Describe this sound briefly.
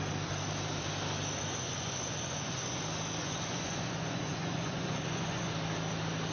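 Ford 641 tractor's four-cylinder engine running steadily on wood gas, pulling along in third gear with an even, unchanging drone.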